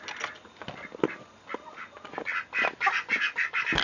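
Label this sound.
chickens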